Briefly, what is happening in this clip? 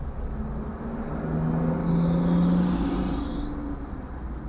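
Low, steady rumble of a car idling, heard inside the cabin while stopped in traffic.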